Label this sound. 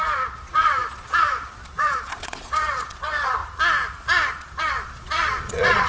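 bird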